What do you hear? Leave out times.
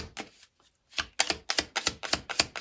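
Tarot cards being shuffled by hand. A few card slaps come first.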